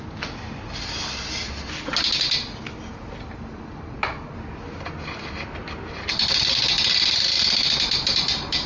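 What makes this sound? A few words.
bicycle freewheel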